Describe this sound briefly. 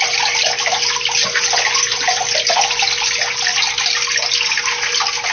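Steady running water from a small filter-fed waterfall pouring into a pond, with a faint steady hum under it.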